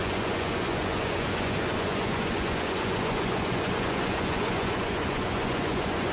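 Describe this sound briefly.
Continuous heavy machine-gun fire, dense and unbroken apart from two brief cuts.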